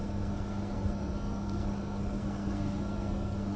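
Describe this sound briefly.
Inside an electric multiple unit carriage, Queensland Rail's EMU01: a steady electrical hum over a low running rumble.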